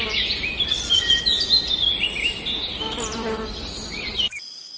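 Tufted capuchin monkey calling in a rapid run of high-pitched chirps and squeaks, some sliding up and down in pitch. The calls cut off suddenly near the end.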